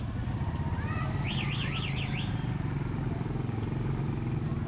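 Motorcycle engine idling steadily close by, with an even low putter. A brief run of high, rapid up-and-down chirps comes about one and a half seconds in.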